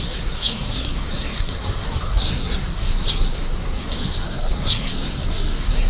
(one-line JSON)
{"title": "大恩公園, Tainan City - in the Park", "date": "2017-02-18 14:40:00", "description": "The sound of birds, Playing snooker", "latitude": "22.97", "longitude": "120.21", "altitude": "26", "timezone": "GMT+1"}